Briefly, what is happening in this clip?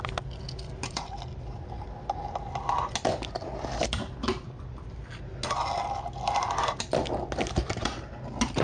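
Fingerboard skated by hand on a small box ledge with a rail: short runs of the little wheels rolling and scraping, broken up by many sharp clacks of the board hitting and landing on the box and table.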